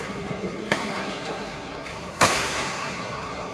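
Badminton rackets hitting the shuttlecock in a doubles rally: a light hit just after the start, a sharp crack about half a second in, and a loud hit about halfway through that echoes in the hall.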